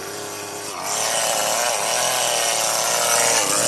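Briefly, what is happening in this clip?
Chainsaw carving a log.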